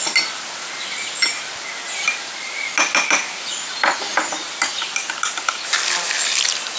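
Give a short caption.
Scattered sharp clinks and taps of a utensil and fingers against a glass mixing bowl as butter and flour are worked into a crumbly dough.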